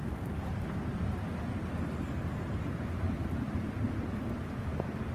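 Heavy rain pouring onto wet asphalt pavement: a steady, dense hiss of drops splashing on the flooded surface.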